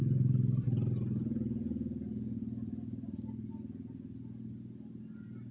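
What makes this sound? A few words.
vehicle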